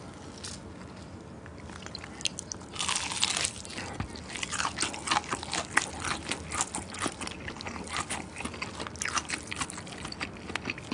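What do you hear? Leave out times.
Crispy fried chicken drumstick being bitten into and chewed, its crumbly batter crunching.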